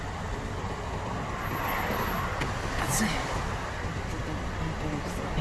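Car road noise while driving: a steady low rumble of engine and tyres.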